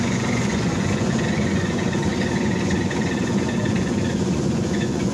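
Cabin noise of a BKM 321 trolleybus: a steady low hum and rumble from the vehicle, with a faint high whine about one and a half seconds in.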